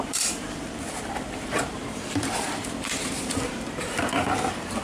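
Clicks and knocks from a computer active subwoofer's wooden cabinet being taken apart by hand, its back panel carrying the transformer lifted off. The knocks are scattered and irregular, the loudest about four and a half seconds in.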